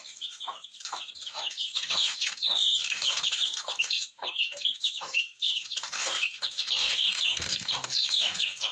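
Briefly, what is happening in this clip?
Young chickens hatched in an incubator peeping.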